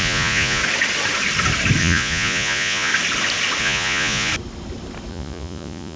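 Steady hiss of water that cuts off abruptly about four and a half seconds in, leaving a quieter background with a faint steady hum.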